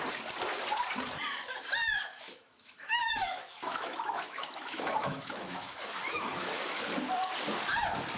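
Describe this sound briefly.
Heavy splashing and sloshing of water in a filled bathtub as a person struggles in it, with short strained vocal cries breaking through now and then.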